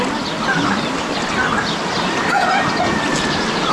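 Scattered short, high animal calls over a steady background, with a faint held tone in the second half.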